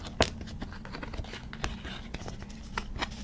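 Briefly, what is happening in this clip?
Handling of a glossy printed paper sheet and album packaging: paper rustling with scattered sharp crackles and taps.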